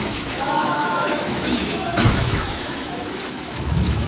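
Bird cooing, like doves, faint behind the room, with a few dull low thumps: one at the start, one about two seconds in, and one at the end.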